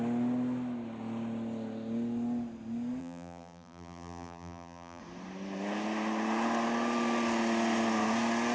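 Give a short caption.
Rally car engine held at high revs as the car drives flat out past on a snowy stage, in two long runs.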